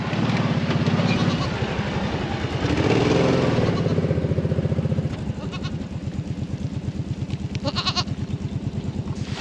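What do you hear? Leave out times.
A utility vehicle's engine runs steadily at low speed while a herd of Kiko goats bleats.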